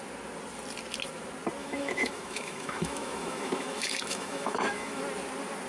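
Honeybees buzzing steadily in and around an open hive, with a handful of sharp clicks and knocks as the wooden frames are handled.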